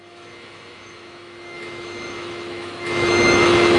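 Backpack vacuum cleaner running steadily: a hum with a held whine, fading in from silence and growing clearly louder about three seconds in.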